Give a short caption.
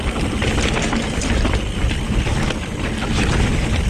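Mountain bike ridden downhill on a rough dirt trail, heard from a chest-mounted camera: steady wind rush over the microphone and tyre and bike noise, broken by frequent sharp knocks and rattles over bumps and rocks.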